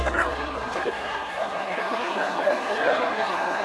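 Many people chatting at once in a large hall, a steady crowd murmur of overlapping voices, as the tail of the band's bass dies away in the first second.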